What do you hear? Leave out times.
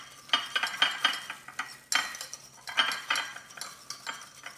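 A metal spoon stirring salad dressing in a small ceramic bowl: a fast, continuous run of clinks and scrapes against the bowl.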